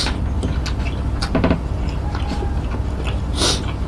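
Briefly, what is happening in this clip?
Close-miked mouth sounds of a man eating soy-sauce egg with chilli by hand: chewing.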